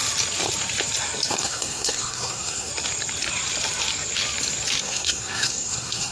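Farm animal sounds: scattered short noises and clicks at irregular intervals.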